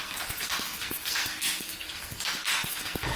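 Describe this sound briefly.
Thong sandals slapping on stairs as someone climbs, a few scattered steps.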